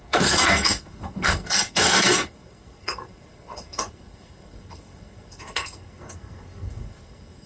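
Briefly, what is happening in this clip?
Small hard parts and tools being handled, clicking and clinking.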